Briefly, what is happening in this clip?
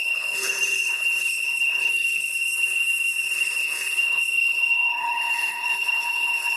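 Covered hopper cars of a CSX freight train rolling past, their steel wheels squealing on the rails in a steady, loud, high-pitched squeal over the continuous rumble of the cars.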